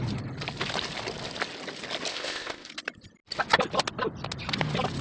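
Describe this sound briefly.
Wet scrubbing and splashing.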